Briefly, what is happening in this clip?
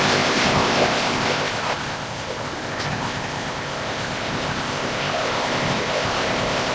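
Small ocean waves breaking and washing up the sand in the shallows, the surf swelling and easing several times, with wind rumbling on the microphone.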